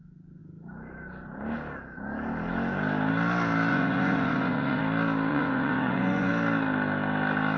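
TGB 550 quad bike's engine, quiet at first, then picking up about half a second in with a brief rev and settling into a steady pull under load as the quad climbs a snowy slope. A steady high whine runs above the engine note.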